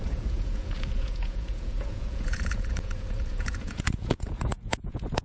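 Bike tyres rolling on a gravel trail with a low wind rumble on the GoPro Hero 9's microphone. About four seconds in, a fast run of knocks and clatters as the camera comes loose from its mount on the bike and falls.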